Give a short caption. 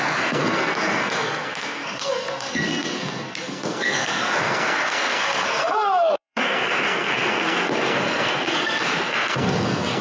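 Table tennis rallies: the ball clicking off rackets and the table in quick exchanges, over a steady murmur of voices in the hall.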